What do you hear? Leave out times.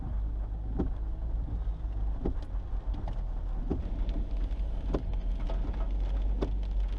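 Heavy rain hitting a car's windshield and roof, heard from inside the cabin over a steady low rumble of the moving car.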